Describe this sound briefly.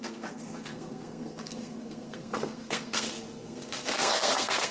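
Scattered light footsteps and scuffs on a concrete floor.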